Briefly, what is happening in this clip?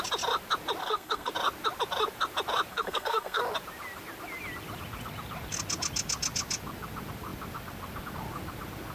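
Chukar partridge calling.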